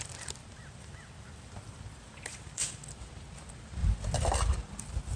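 Outdoor quiet with a few faint bird chirps, then two sharp clicks of tableware being set on a picnic table about two and a half seconds in, the second one the loudest sound. A low rumble with rustling comes in for the last two seconds.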